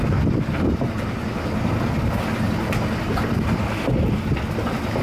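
Wind buffeting the microphone over the steady low drone of the catamaran's engines running while it is held against the crosswind, with a couple of short knocks from the dock.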